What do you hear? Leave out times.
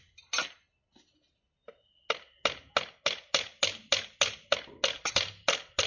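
A hammer nailing iron shoes onto a cattle's cloven hooves.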